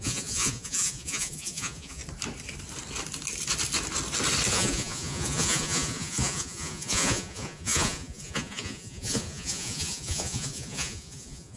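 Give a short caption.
Corrugated cardboard being torn and crinkled by hand.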